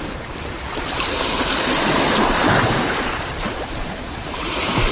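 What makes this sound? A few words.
waves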